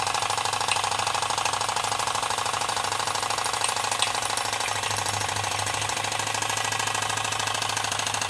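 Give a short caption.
Gas-fired Jensen model 35 toy steam engine running steadily on live steam with a fast, even mechanical beat, belt-driving a model windmill.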